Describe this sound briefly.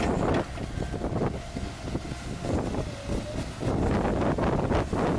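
Liebherr 934 tracked excavator's diesel engine and hydraulics working as the bucket digs into the ground.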